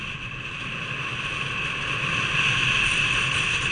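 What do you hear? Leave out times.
Rushing wind on an action camera's microphone and skis scraping over hard-packed snow during a fast downhill run.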